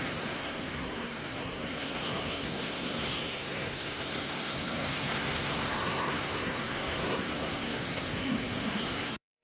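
Steady rushing hall noise with Playcraft model trains running round the layout, their motors and wheels on the track mixed into it. The sound drops out for a moment near the end.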